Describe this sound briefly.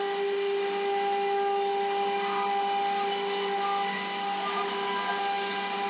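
Stone CNC router's spindle running with a steady whine as it carves a stone slab.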